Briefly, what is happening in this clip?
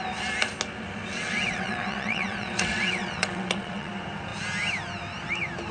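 Child water-alarm receiver sounding its water alarm on its quiet setting.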